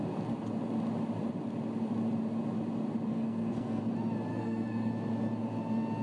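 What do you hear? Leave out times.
Airliner's engines at takeoff power heard from inside the cabin during the takeoff roll and liftoff: a loud, steady roar with a low hum.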